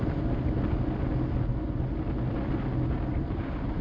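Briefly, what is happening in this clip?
Steady heavy wind noise on the microphone of a bicycle descending fast on a mountain road, with the low rumble of its tyres on rough asphalt.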